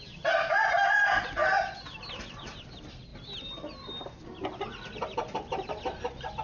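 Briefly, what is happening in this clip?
Chickens.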